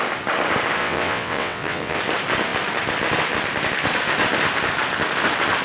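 Many firecrackers and fireworks going off together, a dense, continuous crackle of countless overlapping pops and bangs with no break.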